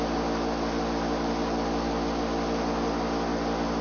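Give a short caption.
Steady electrical hum with a faint hiss, unchanging, with no other sound over it.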